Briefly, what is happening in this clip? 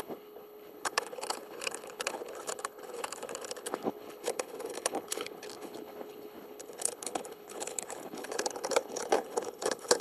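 Commodore 64C computer being reassembled by hand: irregular clicks, knocks, scrapes and rattles of its plastic case, metal shielding and keyboard being handled and screwed together, over a faint steady tone.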